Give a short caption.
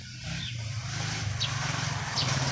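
Eurasian tree sparrows chirping in short, scattered calls.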